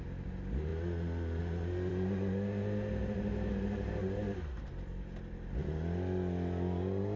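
Yamaha R6's 599 cc inline-four engine under way, climbing in revs about a second in and then held steady. Near five seconds in the throttle is closed and the revs drop for about a second, then they climb again toward the end.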